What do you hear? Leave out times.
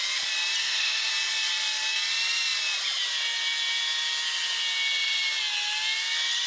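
A car's engine and road noise, recorded inside the cabin by a dashcam and played back sixteen times fast, so it comes out as a high, wavering whine like a drill that drifts up and down in pitch.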